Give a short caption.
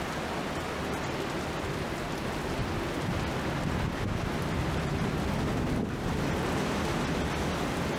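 Heavy rain pouring steadily in a severe thunderstorm, with thunder rumbling now and then.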